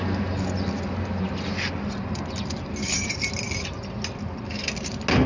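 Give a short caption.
A car passes on the street.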